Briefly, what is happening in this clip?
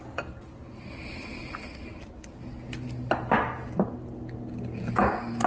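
A metal-handled silicone spatula knocks and clinks a few times against a glass mixing bowl as a thick cream mixture is scraped and poured over fruit.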